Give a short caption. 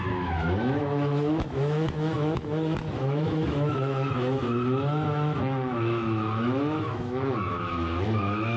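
Drift car's engine revving up and down over and over as it slides.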